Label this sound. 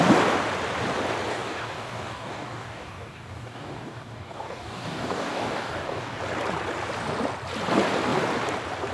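ocean waves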